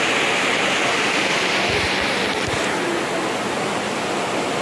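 Steady rush of river water running over rocky rapids, an even hiss. A couple of faint low bumps about two seconds in.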